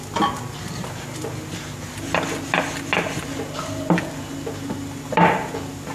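Wooden rolling pin clicking and knocking against a black iron pan while a ball of dough is rolled out into a roti: a scatter of short light knocks, then one sharp clack near the end as the rolling pin is set down on the pan.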